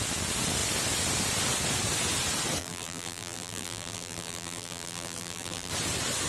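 Ground firework fountain (anar) spraying sparks with a steady, loud hiss.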